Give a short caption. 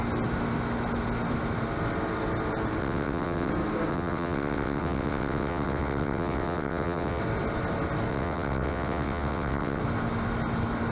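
Bajaj Pulsar RS200 single-cylinder motorcycle engine running under way with wind rush.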